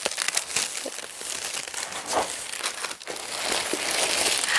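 Packaging wrapping crinkling and rustling as it is handled and opened. There is a continuous run of small crackles that grows louder toward the end.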